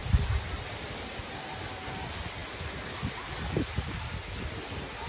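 Outdoor water park ambience: a steady rushing hiss of flowing water, with wind rumbling on the microphone and a soft thump about half a second in.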